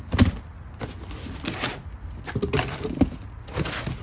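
Cardboard shipping box being handled: flaps rustling and scraping, with a sharp knock about half a second in and several lighter knocks after it.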